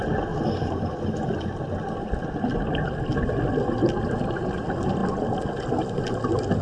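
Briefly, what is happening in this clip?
Underwater ambient noise picked up by a camera in its underwater housing.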